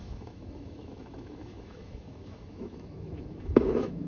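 Low, even background noise with a single sharp knock about three-quarters of the way through.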